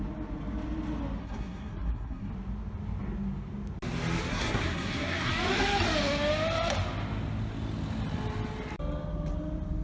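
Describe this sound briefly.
Ferrari 812's V12 idling steadily.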